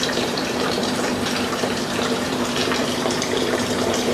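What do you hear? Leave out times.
Steady rush of circulating water in a saltwater aquarium, with a low steady hum under it.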